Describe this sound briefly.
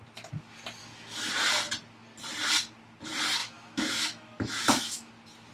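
Hand sanding of the top edge of a wooden vise chop.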